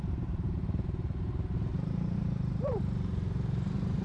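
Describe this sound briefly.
Dirt bike engine running loud as the bike is ridden.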